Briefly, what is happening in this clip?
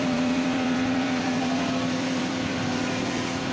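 Motorboat engine running steadily, a loud even hum that holds one pitch throughout, with a rushing noise of wind and water under it.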